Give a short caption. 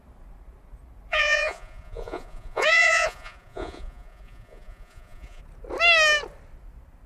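Domestic cat meowing.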